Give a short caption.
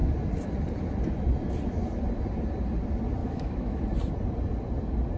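Steady low outdoor rumble of city traffic and wind on the microphone, with a few faint light clicks scattered through it.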